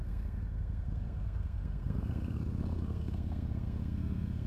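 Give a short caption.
Harley-Davidson Road King's V-twin engine idling at a stop.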